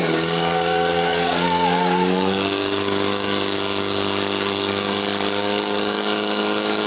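Portable fire pump's engine running at high revs under load as it pumps water out to the hoses, holding a steady pitch that steps down slightly about two and a half seconds in.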